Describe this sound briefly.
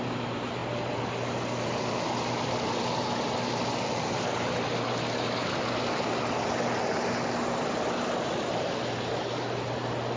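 Pacifica PHT4000 hot tub's jets running in massage mode, churning the water with a steady rushing sound over a low pump hum that drops out for moments now and then.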